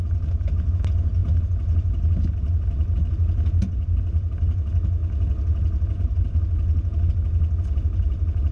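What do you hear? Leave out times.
Cessna 172's piston engine and propeller running steadily at low power, heard from inside the cabin as a loud, deep, even drone.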